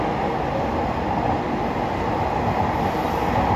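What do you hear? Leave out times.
Electric-hauled freight train running past, its wagons' wheels on the rails making a continuous, steady rumble.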